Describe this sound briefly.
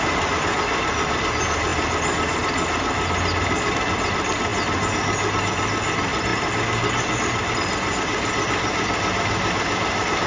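Small motor of a model vessel running steadily: a constant whine of several high tones over a hiss, with a low hum that wavers slightly.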